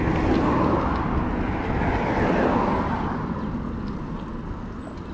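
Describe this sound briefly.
Cars driving past one after another on the road alongside, each one swelling and fading, over a steady rush of noise from the moving bicycle.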